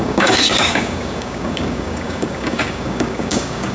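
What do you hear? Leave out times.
Small hand tools handled on a repair bench: repeated sharp clicks and taps as precision screwdrivers are picked up and set down and a metal spatula pry tool works against the phone's metal frame, with short rustles in between.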